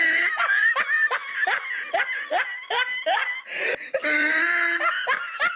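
High-pitched laughter: a quick run of short falling 'ha' sounds, about three or four a second. Near the end comes a held voiced sound, then a few more short laughs.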